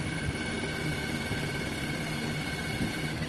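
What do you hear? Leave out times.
Electric drill spinning a fabricated steel 12-valve Cummins crank pulley past a crankshaft sensor, whining at steady speed.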